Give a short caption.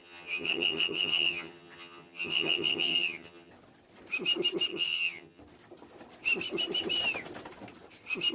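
A keeper's call-in signal to bring pigeons down into the loft.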